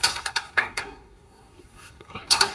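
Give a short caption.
Irregular metallic clinks and clicks of a ring spanner working the clamp nuts on a rice-wheat reaper's cutter bar as they are tightened, in short clusters of sharp strokes.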